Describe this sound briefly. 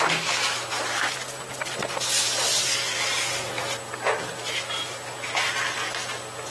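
A sheet of A4 paper being handled and folded on a cutting mat: irregular rustles, swishes and sharp crinkles of paper as it is slid, lifted and creased.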